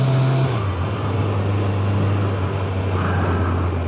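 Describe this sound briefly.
Honda CBR1100XX Blackbird's inline-four engine running steadily at a town cruise, heard from a helmet-mounted camera.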